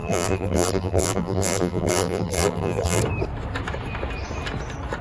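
Socket ratchet on an extension backing off a mounting nut, its pawl clicking in short runs about twice a second, stopping about three seconds in.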